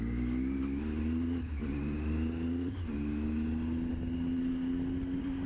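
Triumph Tiger 800's three-cylinder engine accelerating from low speed and shifting up twice, about one and a half and two and a half seconds in, the revs dropping at each shift, then running steady.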